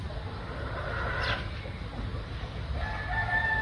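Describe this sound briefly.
A rooster crowing faintly.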